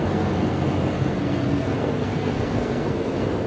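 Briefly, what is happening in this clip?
John Deere 5065E tractor's three-cylinder turbo diesel running as the tractor is driven.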